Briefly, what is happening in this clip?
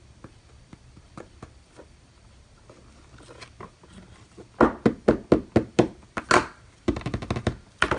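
Small objects being handled on a workbench.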